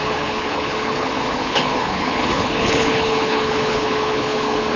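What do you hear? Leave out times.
Steady electric fan whir with a constant hum, from a fume extractor and the Elegoo Mars resin printer's cooling fan running as a print begins.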